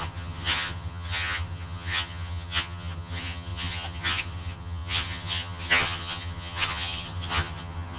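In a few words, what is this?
footsteps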